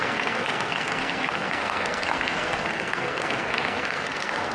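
Indoor audience applauding steadily: a dense patter of many hands clapping.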